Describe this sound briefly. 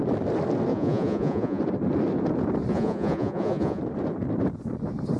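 Strong wind buffeting the camera microphone.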